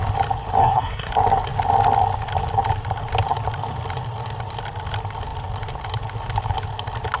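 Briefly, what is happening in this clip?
Mountain bike ridden over a rocky gravel trail: a steady rumble of tyres on loose stones with a constant buzz, broken by frequent sharp rattles and knocks from the bike.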